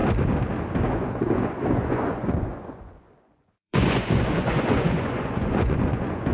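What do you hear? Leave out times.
Thunder: a rolling rumble with a high hiss that swells up and fades out.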